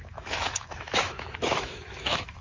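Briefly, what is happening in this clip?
Footsteps crunching on a dry, gravelly dirt trail at a steady walking pace.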